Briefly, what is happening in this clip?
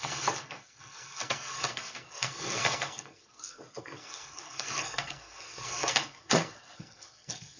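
Wooden bookbinding plough sliding back and forth along a laying press.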